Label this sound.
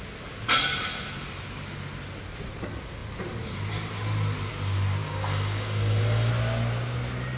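vehicle engine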